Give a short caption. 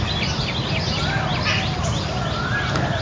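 Birds chirping and calling in many short notes.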